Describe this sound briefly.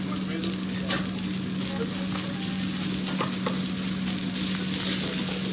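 Fried rice sizzling in a hot wok while a metal wok ladle scrapes and knocks against the pan in many quick clicks.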